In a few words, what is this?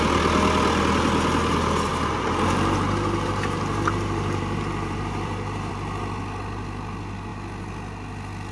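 tractor engine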